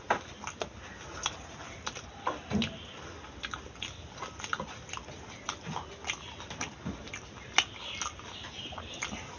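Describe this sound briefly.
A person biting into and chewing crisp fried fuchka (pani puri) shells: scattered sharp crunches with mouth chewing sounds.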